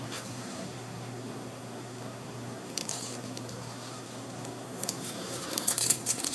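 Clear tape being peeled and handled: a quiet stretch, then for about two seconds near the end a run of light crinkling and crackling.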